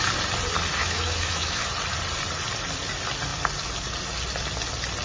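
Hilsa fish head frying in oil in a steel wok, with a steady sizzle.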